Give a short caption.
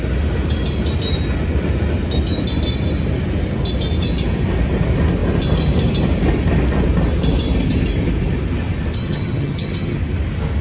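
Freight cars rolling past close by: a steady low rumble of steel wheels on rail.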